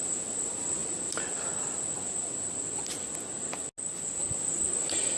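Insects singing: one steady, high-pitched continuous drone, with the sound cutting out for an instant about four seconds in.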